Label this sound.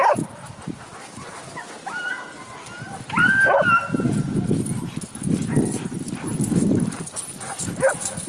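sled dog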